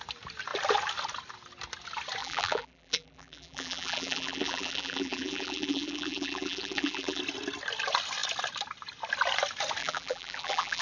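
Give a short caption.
Water pouring into a metal pot, with a hollow tone that rises slowly as the pot fills.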